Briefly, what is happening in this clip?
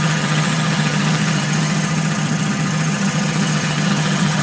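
Tractor-driven NHS model 180 wood chipper running with a steady hum.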